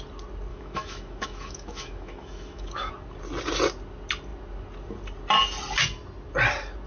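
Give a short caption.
A person eating chicken sausage by hand: chewing and mouth clicks, with fingers scraping in a steel bowl.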